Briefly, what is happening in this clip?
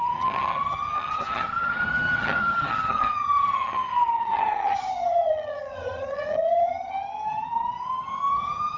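Fire engine siren on an emergency call.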